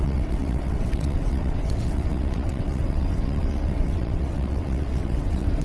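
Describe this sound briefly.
A steady low rumble of background noise.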